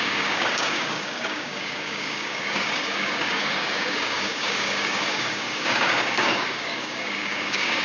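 Hydraulic excavator running steadily as its demolition shear crushes reinforced-concrete stadium seating, with a sharp crack about a second in and two louder crunches around six seconds in.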